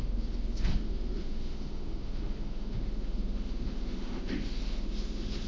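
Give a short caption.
Enoden 1000-series electric train running, heard from inside the passenger car: the steady hum of its nose-suspended (tsurikake) traction motors and gears, with a low rumble underneath.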